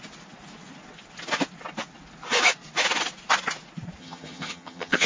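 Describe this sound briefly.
Lumber being handled on a workbench.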